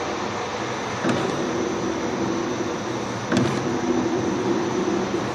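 Automatic stainless-steel momo (baozi) forming machine running with a steady mechanical hum, broken by three sharp knocks about two seconds apart.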